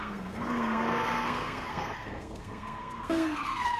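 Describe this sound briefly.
Drift cars' engines revving hard, the pitch climbing and dropping with throttle and shifts, over tyres squealing as the cars slide. The sound breaks off and changes abruptly several times, like a string of separate passes.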